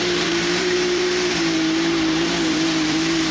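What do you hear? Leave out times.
Allis-Chalmers D21 light super stock pulling tractor's turbocharged diesel engine making a pull at full throttle.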